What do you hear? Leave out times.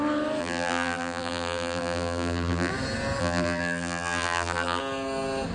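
Small single-seat racing buggy's engine revving and easing off repeatedly as it is driven round the track, the pitch rising and falling with each change of throttle. It swells and falls away more sharply as the buggy draws near.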